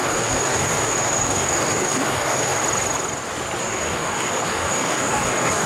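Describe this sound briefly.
River water flowing, a steady rushing hiss, with a thin, steady high-pitched tone above it.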